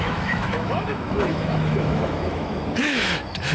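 People laughing quietly after a joke, with a louder voiced laugh about three seconds in, over a steady low hum.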